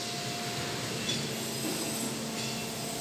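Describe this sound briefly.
Industrial machinery running with a steady hum and a steady whine, with irregular metallic clanks and knocks over it.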